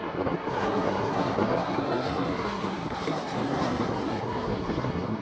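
Boeing 737-800's CFM56-7B turbofan engines running at approach power as the jet passes low overhead on final approach: a loud, steady rushing jet noise.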